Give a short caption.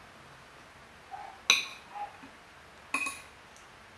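Metal spoon clicking and scraping against a natto container while eating: a few sharp clicks.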